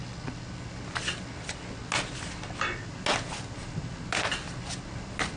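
A string of short, sharp clicks and knocks, about eight of them at uneven intervals, the loudest just past halfway.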